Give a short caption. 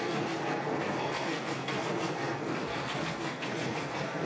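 A JR E233-series electric commuter train passing over a level crossing at close range, a loud steady rumble with its wheels clattering over the rail joints.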